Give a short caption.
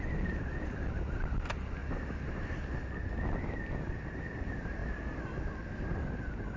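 Wind rushing over the microphone of a camera on a moving motorcycle, with a steady low rumble of road and traffic noise.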